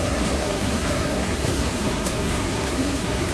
Medellin Metro Busy Frequent Walla AmbiX
Ambience and walla from a Medellin's metro station with frequent trains passing by AmbiX Recorded with Zoom H3-VR.
Busy-Subway, Walla, Ambience, Crowd, Metro, Waiting-Subway